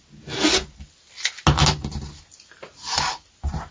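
Rotary cutter drawn through layered cotton fabric strips on a cutting mat, trimming off their folded ends: four short cutting strokes, the loudest about two seconds in.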